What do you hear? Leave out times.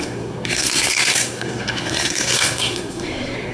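Scissors snipping through a bunch of green onions.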